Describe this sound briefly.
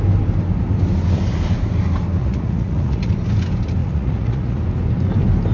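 Steady low rumble of a moving car's engine and tyres on the road, heard inside the cabin.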